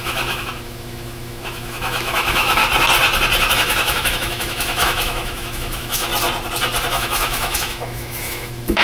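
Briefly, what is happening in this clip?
Wax stick crayon scratching across drawing paper, colouring in stretches of quick strokes with brief pauses between.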